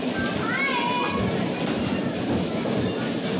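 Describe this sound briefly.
Electric bumper cars powered from an overhead wire grid, running around the rink with a steady mechanical din.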